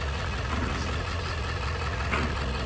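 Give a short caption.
Ford F-350 pickup truck engine idling with a steady, even low rumble.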